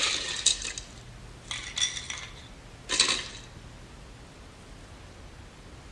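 Ice cubes clinking in a glass: a few short clattering bursts with a light glassy ring in the first three and a half seconds, then a single clink near the end.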